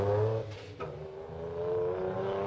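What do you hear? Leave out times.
Nissan 300ZX's engine revving hard as the car launches and accelerates.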